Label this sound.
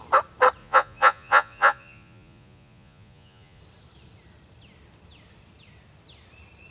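turkey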